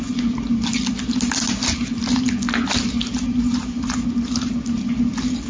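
Clear slime with makeup mixed in, stretched and squeezed by hand, giving faint sticky crackles and pops, with a cluster of louder pops about one and a half seconds in.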